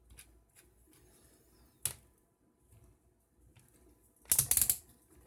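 Keyless chuck of a cordless drill being twisted tight by hand onto bent wire ends, clicking as it ratchets. A few light clicks come first, then one sharp click about two seconds in, and a quick run of loud clicks about four and a half seconds in.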